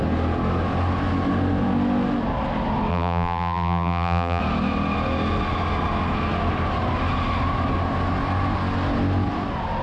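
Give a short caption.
Race car's engine running hard, heard from inside the cockpit, its note rising and falling over and over as it laps in a pack of other race cars.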